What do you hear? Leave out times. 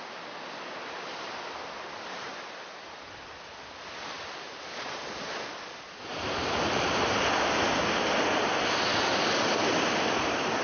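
Ocean surf.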